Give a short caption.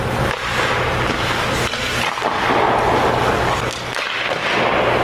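Hockey skate blades scraping and carving on ice, with repeated sharp clacks of pucks being shot and striking sticks and goalie pads, over a steady low hum.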